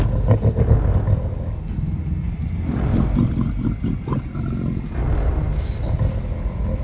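Film soundtrack: a monster's deep roaring and growling over a heavy low rumble.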